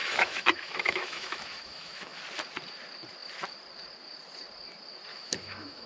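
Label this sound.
fence wire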